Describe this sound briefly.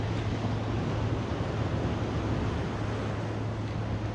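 Ocean surf washing on the shore.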